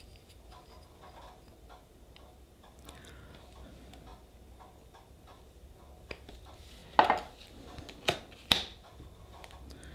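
Small taps and clicks of nail-stamping tools, the stamper and metal stamping plate, being handled and set down. A few sharper, louder clicks come in a cluster about two-thirds of the way through.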